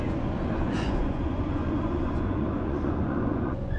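Metro train rumbling along an underground station platform: a loud, steady low rumble that cuts off suddenly near the end.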